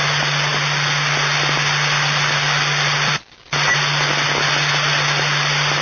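Police scanner radio static: a steady hiss with a low hum on an open channel. It drops out briefly about three seconds in and comes back with a click.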